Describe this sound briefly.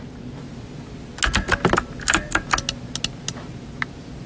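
Typing: rapid clatter of key clicks in two bursts.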